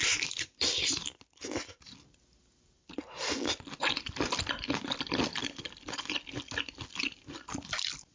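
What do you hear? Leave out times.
Close-miked eating sounds: wet chewing and crunching of a mouthful of spicy boiled seafood such as octopus and shellfish. It comes in dense runs of sharp clicks and crackles.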